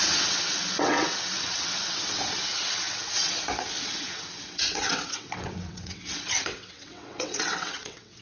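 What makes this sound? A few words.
pouring water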